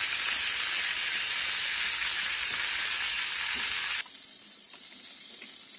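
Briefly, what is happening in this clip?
Duck pieces sizzling in a dry frying pan heated to maximum with no oil, frying in the fat that the duck skin is rendering out.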